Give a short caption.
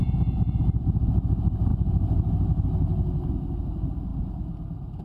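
Kawasaki Vulcan 1700 Voyager's V-twin engine running with a low, pulsing rumble.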